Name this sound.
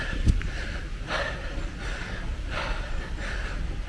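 breathing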